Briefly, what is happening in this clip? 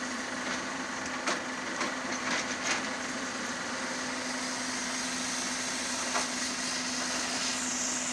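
JCB 220 tracked excavator's diesel engine running steadily as the machine digs soil.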